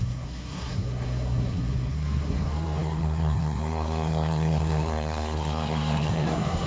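Propeller-driven light aircraft engine running on the ground with the propeller turning, a steady drone.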